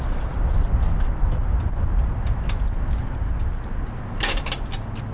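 Loud low rumble throughout. About four seconds in, a brief metallic clatter as the aluminium hand truck is wheeled up and brought to a stop.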